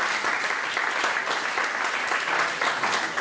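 Audience applauding, with dense, steady clapping from many hands at the close of a talk.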